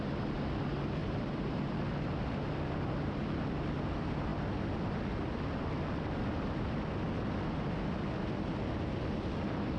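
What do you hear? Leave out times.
Kawasaki Z750 motorcycle engine running at steady cruising speed on the road, its engine note holding nearly level under a constant rush of wind and road noise.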